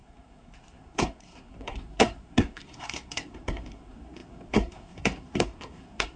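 Cat pawing and clawing at a closed wooden door, making it knock and click: about eight sharp, irregular knocks with smaller taps between, starting about a second in.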